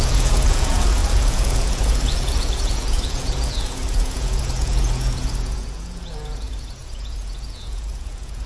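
Wind buffeting the microphone in open grassland, with faint bird chirps. The rumble drops away about five and a half seconds in.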